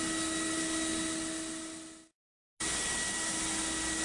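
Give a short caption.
Electric blower motors of water-damage drying and extraction equipment running steadily: a loud rushing drone with a constant mid-pitched whine.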